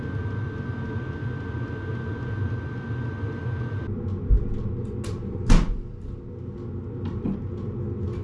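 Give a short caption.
Knocks and clatters of things being handled and cabinet doors opening and closing.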